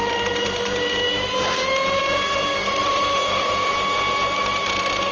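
Feigao 540 XL brushless electric motor of a mono-hull RC racing boat running at high speed: a steady high-pitched whine that climbs slightly in pitch about two seconds in.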